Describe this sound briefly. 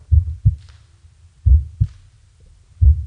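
Heartbeat pulse.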